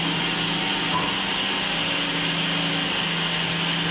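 Haas VF-6SS vertical machining center running with a steady high-pitched whine and hiss over a low hum, while its side-mount tool changer arm swings toward the spindle to change a tool.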